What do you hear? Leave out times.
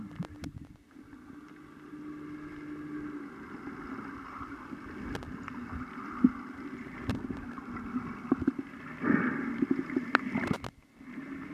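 Sound recorded by a camera underwater in shallow sea water.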